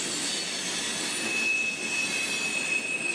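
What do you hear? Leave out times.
Freight train of covered hopper cars rolling past with a steady rumble of wheels on rail and high, steady wheel squeal.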